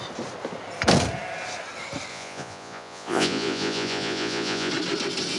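A vehicle door slams shut about half a second in. Then a Land Rover Defender's diesel engine starts suddenly about halfway through and settles into a steady idle.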